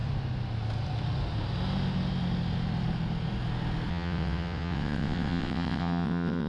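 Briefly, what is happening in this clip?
Honda CB500F's parallel-twin engine, heard onboard at track pace.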